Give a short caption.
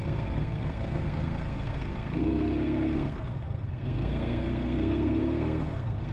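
Quad bike (ATV) engine running under load as it rides over desert sand, its note rising and falling with the throttle.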